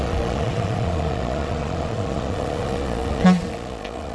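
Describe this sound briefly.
Heavy diesel trucks running low and steady on a steep grade, with a steady whine over the engine noise.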